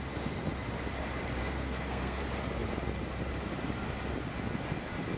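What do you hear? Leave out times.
Downtown street traffic: vehicles running and passing over a steady low rumble, with a thin steady whine and background voices.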